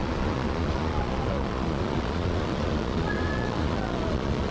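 Steady rush of river water running over rocks, a constant even hiss.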